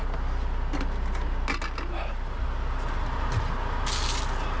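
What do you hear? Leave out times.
Steady low hum of an idling diesel truck engine.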